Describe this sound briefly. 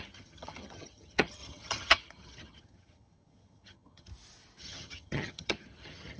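Scored cardstock being folded and burnished with a bone folder: paper rubbing and sliding on a tabletop.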